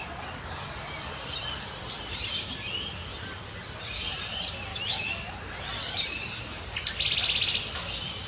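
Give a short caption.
A mix of wild birds chirping and calling over one another, all high-pitched short notes, over a steady low hum.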